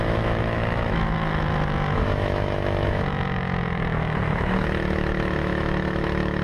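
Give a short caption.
Racing kart engine at racing speed, heard from on board.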